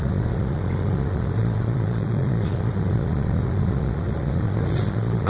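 Steady low background hum of a running machine, with two light metal clicks near the end as the saw-filing machine's file carriage is worked by hand.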